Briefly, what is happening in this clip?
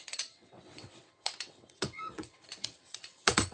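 Handling of a clear acrylic brayer and card on a cutting mat: scattered light clicks and taps.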